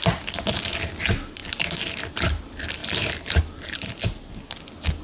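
Silica bead slime, a white glue base packed with silica beads, being pressed and poked by fingers in its container, giving irregular crisp clicks and crackles, with a sharp click at the start.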